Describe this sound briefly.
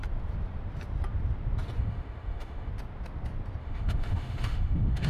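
A shovel digging into grassy soil, its blade cutting in and scraping and knocking against stones in short, irregular strikes, over a steady low rumble.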